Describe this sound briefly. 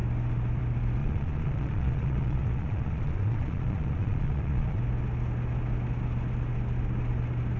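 Steady engine and road noise inside a vehicle cruising at highway speed: an even low drone with tyre hiss, unchanging throughout.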